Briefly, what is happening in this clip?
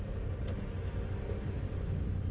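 Yamaha Ténéré 700 motorcycle running while riding, a steady low engine rumble mixed with wind buffeting the microphone.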